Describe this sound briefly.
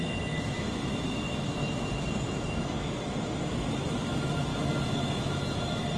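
Alstom Citadis tram running slowly along the track in a cutting: a steady low rumble with several steady high-pitched electric whines over it.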